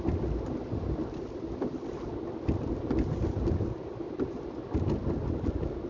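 Road noise heard inside a moving car on a rain-wet highway: a steady low rumble of tyres and wind, with irregular low thumps.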